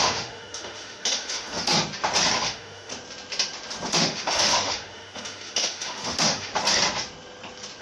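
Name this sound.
letterpress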